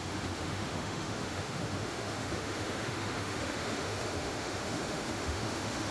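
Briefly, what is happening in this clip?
River water rushing through a rocky cascade.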